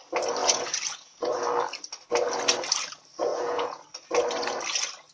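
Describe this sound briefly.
Electrolux Turbo Economia 12 kg (LTE 12) top-loading washing machine agitating a load of blankets in deep water.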